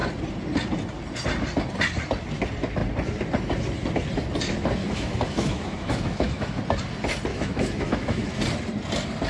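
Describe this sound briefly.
A train of vintage steel passenger coaches rolling past, wheels clicking and clanking over the track in an irregular run of sharp knocks over a steady rumble.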